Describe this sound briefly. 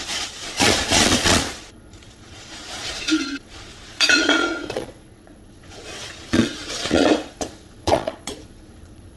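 Kitchen clean-up handling sounds: a plastic trash bag shaken open and rustling.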